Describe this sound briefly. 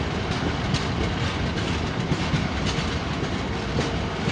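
Freight train of bogie cement tank wagons rolling past at speed: a steady rumble of wheels on rail with rhythmic clickety-clack as the wheelsets cross rail joints.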